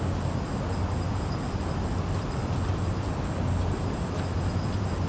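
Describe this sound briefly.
Steady low drone from a large ferry's engines, heard across the harbour.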